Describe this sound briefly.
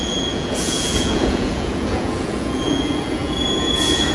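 New York City subway train pulling into a station platform and braking to a stop.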